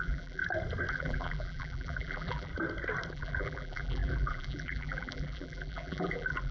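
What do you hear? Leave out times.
Underwater sound picked up by a submerged GoPro Hero 10: a muffled wash of moving water with many scattered clicks and crackles throughout.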